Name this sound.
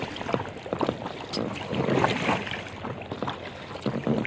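kayak paddling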